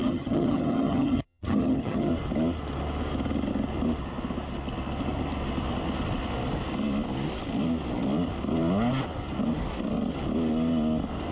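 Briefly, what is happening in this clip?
Two-stroke dirt bike engine revving up and down over and over as the throttle is worked on and off.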